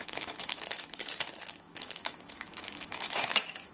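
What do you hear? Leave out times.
Clear plastic packaging crinkling and paper rustling in irregular bursts as a spirograph ruler set is unpacked by hand, with light clicks and clinks of the plastic gears and template being handled.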